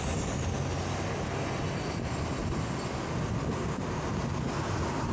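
Steady low engine rumble of a heavy vehicle over road traffic noise, with no clear rise in pitch.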